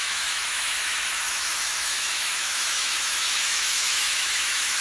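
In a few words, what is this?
steam locomotive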